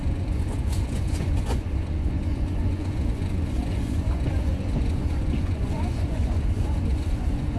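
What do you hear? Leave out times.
A ferry's engines running steadily, heard from on board as a deep, even drone with a steady hum above it.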